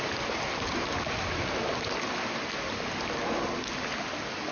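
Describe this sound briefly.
Center-console boat coming in slowly on its outboard motor, a low engine hum under an even wash of water noise with small scattered splashes.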